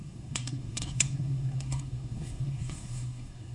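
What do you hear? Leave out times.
Toy cap-style pistol being snapped and clicked in the hand.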